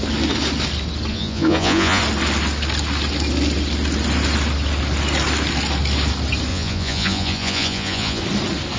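Green plastic watering can pouring through its rose onto young plants and soil in a raised bed. The water starts about one and a half seconds in and then runs as a steady sprinkle.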